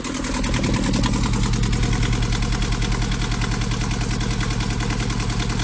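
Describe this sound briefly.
Yanmar 2GM20F two-cylinder marine diesel starting at once and settling into a steady idle.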